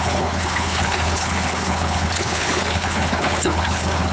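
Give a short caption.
Hydraulic excavator's diesel engine running steadily while it works a scrap magnet.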